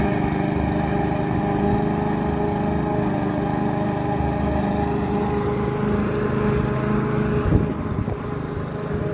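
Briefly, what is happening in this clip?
Duricut 820 walk-behind lawn mower's 159cc engine running steadily under load while cutting grass.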